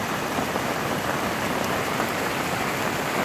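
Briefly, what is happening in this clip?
Steady rain falling, with floodwater running across the street.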